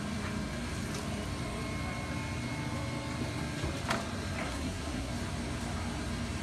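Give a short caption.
Steady low mechanical hum with a few sharp clicks and taps scattered through it, from a knife and gloved hands filleting a whole salmon on a cutting board.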